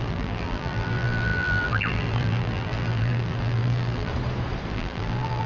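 Steady background hiss with a low hum, and a few short bird-like chirps and whistles over it. The clearest is a quick rising chirp about two seconds in.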